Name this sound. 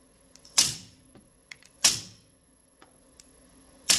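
pistol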